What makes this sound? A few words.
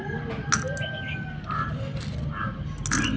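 bird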